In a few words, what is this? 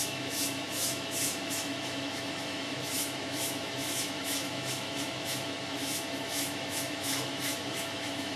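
safety razor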